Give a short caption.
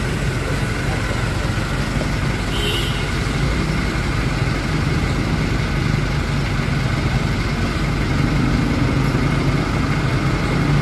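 Steady street traffic noise with a low engine hum.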